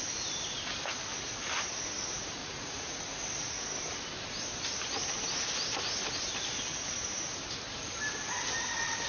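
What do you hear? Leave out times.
Steady high-pitched insect chorus that swells and fades in a repeating pattern.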